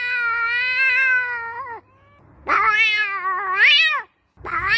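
Domestic cat meowing in long, drawn-out calls: one held for about two seconds, a second that rises in pitch at its end, and a third starting near the end.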